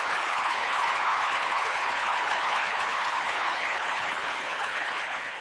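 Audience applauding steadily, with a short whistle near the start. It cuts off abruptly at the end.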